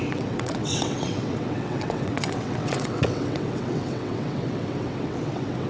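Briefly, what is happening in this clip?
A dry chunk of multani mitti (Fuller's earth clay) being bitten and crunched in the mouth.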